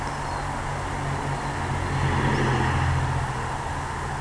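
Low, steady rumble of a motor vehicle engine, growing louder about two to three seconds in and easing off again, with a couple of faint high chirps over it.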